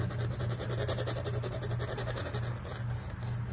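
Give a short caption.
Graphite pencil shading on drawing paper: a fast, even back-and-forth scratching, over a steady low hum.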